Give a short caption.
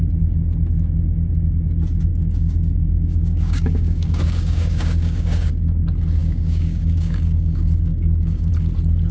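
A steady low mechanical hum runs without a break.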